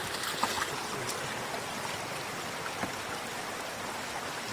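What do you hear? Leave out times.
Shallow floodwater running steadily over stones, with a few brief splashes from rubber boots wading through it.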